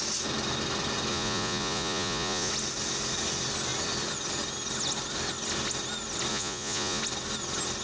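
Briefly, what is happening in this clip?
Dental drill running with a steady high whine over a hiss.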